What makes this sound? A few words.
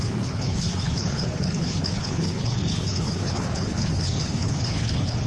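insect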